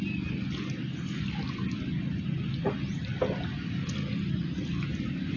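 Open-water ambience: a steady low rumble, with water lapping around anglers standing in the lake. Two faint short sounds come about three seconds in.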